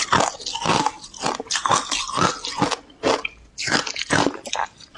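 Close-miked eating: a person biting into and chewing a brittle slab coated in green powder, a rapid irregular run of sharp crunches.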